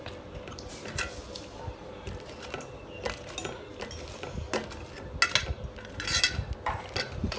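Metal spoon and chopsticks clinking and scraping against a stainless steel tray while noodles are served from it: scattered sharp clinks, with the loudest clinks and a scrape about five to six seconds in.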